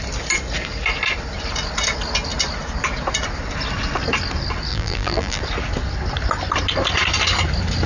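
Small scattered clicks, taps and rustles of a litter of white baekgu puppies stirring and nuzzling on a mat, quiet overall, with a quicker run of clicks a little after the middle. A short high cry starts near the end.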